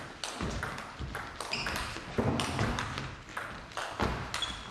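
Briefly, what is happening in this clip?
A table tennis ball is struck back and forth with rubber-faced bats and bounces on the table in a long rally, giving a quick run of sharp ping-pong clicks. Low thuds of the players' feet on the wooden floor come in between, with a few short high shoe squeaks.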